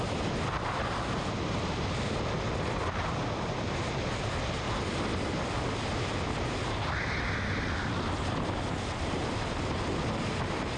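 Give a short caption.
Heavy, steady wind rush on the microphone of a camera riding on a moving motorcycle at road speed, with the motorcycle's engine and tyre noise running underneath.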